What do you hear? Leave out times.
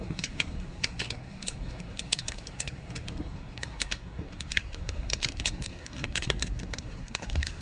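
Irregular sharp crackling and popping, many small clicks coming unevenly, over a steady low rumble.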